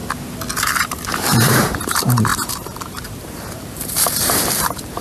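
Irregular crunching and rustling handling noise with many small clicks, as a small ice-fishing rod and reel are handled in gloveless hands beside the hole. A short low murmur comes about one and a half seconds in.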